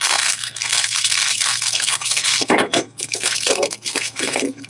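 Packaging crinkling and rustling as small parts are handled, with a couple of sharp clicks about three seconds in.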